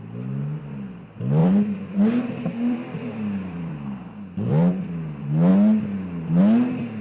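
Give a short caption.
2008 BMW E90's N52 inline-six free-revved through its custom quad-tip exhaust with X-pipe, mid pipes and a Magnaflow muffler. It gives a run of quick throttle blips, each rising and falling in pitch.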